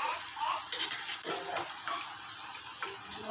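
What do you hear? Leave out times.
Banana fritters (kol pitha) deep-frying in hot oil in a metal kadai, sizzling steadily.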